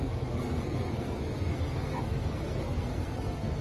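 Steady low rumble of a Bombardier Innovia APM 100 rubber-tyred people mover running along its concrete guideway, heard from inside the car.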